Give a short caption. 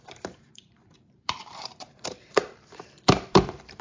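Close handling noises: a run of sharp clicks, knocks and crinkles as hands fumble with objects right by the microphone.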